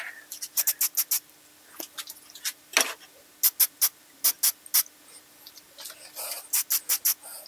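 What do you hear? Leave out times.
Hand pump spray bottle of superglue (CA) accelerator being squirted in many short quick sprays, in little clusters.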